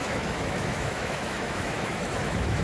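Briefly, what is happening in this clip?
Heavy rain falling steadily, with low thunder rumbles swelling up a few times.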